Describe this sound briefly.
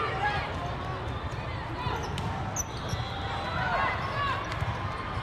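Indoor volleyball rally: athletic shoes squeaking on the court and the ball being struck.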